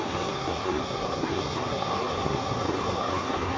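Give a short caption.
Kubota farm tractor's diesel engine running under load as it drives a rotary tiller through wet paddy mud.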